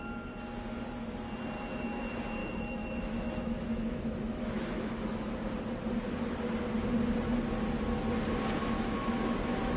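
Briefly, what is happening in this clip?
Film soundtrack: a dark, droning score of held tones over a noisy rumble that swells steadily louder.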